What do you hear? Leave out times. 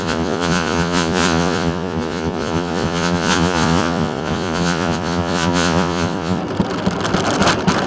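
Rail excursion car WCRG 1945 running along the track: a steady engine hum under the noise of wheels rolling on the rails, with wind buffeting the microphone.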